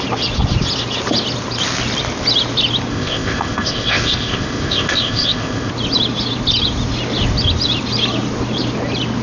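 Chickens calling faintly, with short high chirps and clucks scattered throughout, over a low steady hum.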